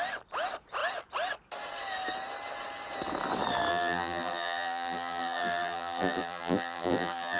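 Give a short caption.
Electric drill turning a paddle mixer through dry fishing groundbait in a plastic bucket.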